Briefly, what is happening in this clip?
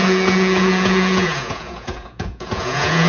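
Oster countertop blender grinding graham crackers into crumbs, run in two pulses.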